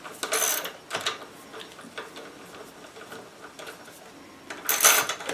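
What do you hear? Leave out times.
Small hand ratchet clicking as it tightens an exhaust bolt on a scooter: short runs of clicks early.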